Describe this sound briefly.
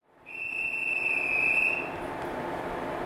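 A JR East 115 series electric train standing at a station.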